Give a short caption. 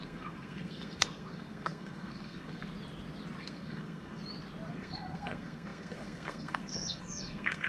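Wild birds chirping and calling at intervals, faint overall: short falling whistles and a few quick rattling runs of notes.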